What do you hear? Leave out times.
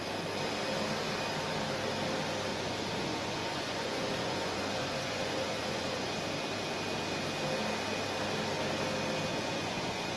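Flatbed UV printer running while it prints: a steady blowing hum from its fans and vacuum bed, with a few faint steady tones.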